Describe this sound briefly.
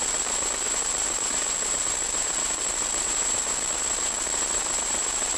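Steady loud hiss with one constant high-pitched whine: the audio channel of an analog 1.2 GHz FPV video link, carrying static.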